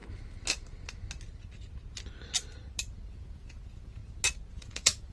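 Sharp, irregular clicks and taps of small screws and a 3D-printed plastic frame side being handled against a carbon-fibre quadcopter frame plate, about five of them louder than the rest.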